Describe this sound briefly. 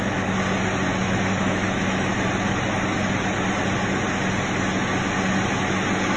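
COMLIFE fan heater running with its oscillation on: a steady rush of air with a low, constant hum underneath.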